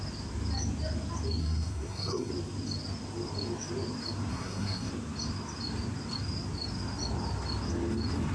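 A cricket chirping faintly and steadily, about two short high chirps a second. A single sharp click near the end.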